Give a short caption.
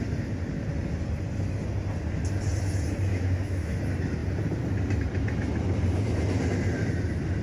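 Intermodal freight train rolling past, its trailers on flatcars and double-stacked containers in well cars, making a steady rumble of steel wheels on rail.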